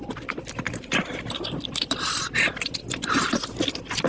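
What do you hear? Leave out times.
Close-miked eating of chicken curry and rice by hand: chewing, lip smacks and wet, sticky squelches of curry-soaked rice being mixed and squeezed, as a rapid, irregular stream of small clicks and smacks.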